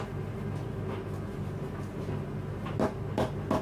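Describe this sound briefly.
Short sharp knocks and clicks of a plastic piping-nozzle cutter pressed into thick gum paste and against the cutting mat and worktop.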